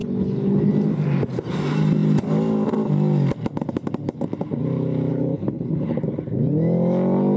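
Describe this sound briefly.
Subaru Impreza rally car's flat-four engine revving hard, its note climbing and dropping again and again as it accelerates out of and lifts into tight corners.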